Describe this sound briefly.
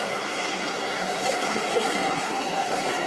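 Steady rush of a shallow river running over rocks and riffles, with a faint steady hum beneath it.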